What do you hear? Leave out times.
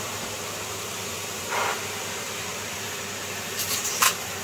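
Numatic James cylinder vacuum cleaner running steadily as its nozzle is worked over a blanket on a bed, with a few short, sharp clicks and knocks scattered through.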